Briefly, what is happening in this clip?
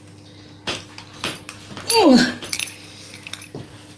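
A few clicks and rattles of handling.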